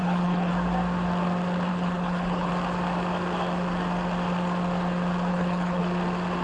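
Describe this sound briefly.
Philippine Red Cross amphibious truck's engine running at a steady speed, a constant low drone, over the hiss of rain falling on floodwater.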